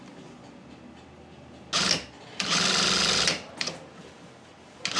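Industrial sewing machine stitching soccer ball panels together, running in short spurts: a brief burst about two seconds in, a run of about a second, then another run starting near the end.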